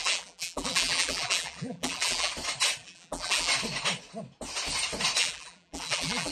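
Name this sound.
punching bag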